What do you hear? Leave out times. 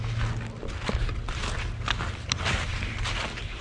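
Footsteps crunching over dry leaf litter and pine needles at a steady walking pace, one crackling step after another.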